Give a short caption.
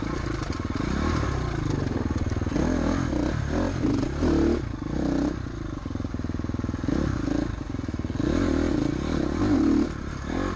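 Motorcycle engine running continuously.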